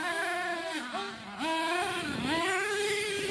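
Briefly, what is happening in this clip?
Small nitro engines of radio-controlled monster trucks revving up and down as the trucks run on dirt.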